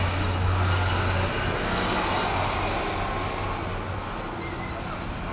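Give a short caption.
Motor vehicle noise.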